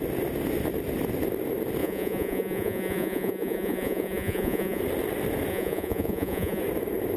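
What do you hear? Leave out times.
Steady wind rush buffeting the microphone on a moving BMW K1600GT motorcycle, with the bike's inline-six engine running underneath.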